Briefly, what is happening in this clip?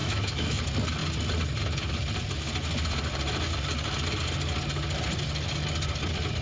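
Engine running steadily at a constant pitch, with rough crackling noise over it.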